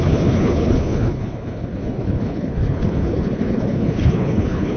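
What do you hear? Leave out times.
Wind rumbling on the microphone over the steady wash of surf breaking on the beach.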